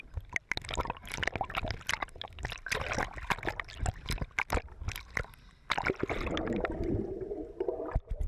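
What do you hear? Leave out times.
Sea water splashing and sloshing around a camera that keeps dipping in and out of the surface as snorkelers swim.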